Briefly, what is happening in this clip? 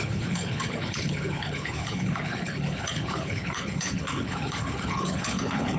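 Irregular metallic clicks and clinks of wrenches and steel gear teeth on a Shaktiman rotavator's side gearbox as the castle nut on a gear shaft is tightened with the gear held by a pipe wrench.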